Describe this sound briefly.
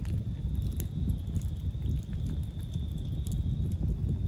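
Wood campfire burning, with scattered crackles and pops over a low rumble, and a steady high-pitched drone in the background.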